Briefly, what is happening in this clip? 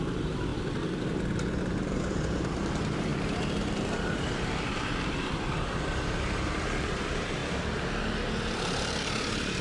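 Busy street traffic, mostly motorcycles running and passing close by, with people's voices in the background.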